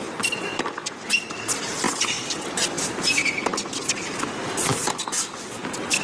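Tennis rally on a hard court: racket strikes on the ball and ball bounces, a sharp hit about every second, with short high squeaks of tennis shoes on the court surface.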